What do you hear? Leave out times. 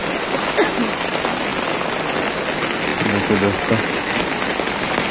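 Heavy rain falling steadily, heard from under an umbrella.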